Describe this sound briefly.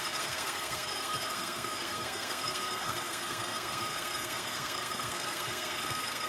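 Lift hill of a Vekoma Flying Dutchman roller coaster hauling a train up, its chain and anti-rollback ratchet making a rapid, steady clatter over a constant high whine.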